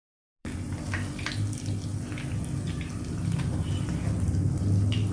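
Breaded chicken malai kebabs shallow-frying in a pan of oil: a soft steady sizzle with scattered pops and crackles over a low hum. It starts abruptly out of dead silence about half a second in.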